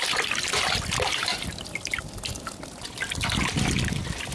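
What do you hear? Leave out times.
Hands washing vegetables in a metal basin of water: water sloshing, splashing and dripping in uneven bursts.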